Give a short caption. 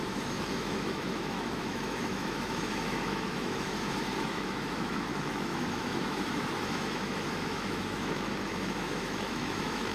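Airbus AS350B3 Ecureuil helicopter running on the ground, its Turbomeca Arriel 2B turboshaft and turning main rotor making a steady, loud noise with a high steady whine.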